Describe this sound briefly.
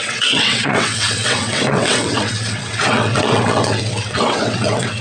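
Metal spatula scraping and clanking against a steel wok while stir-frying rice.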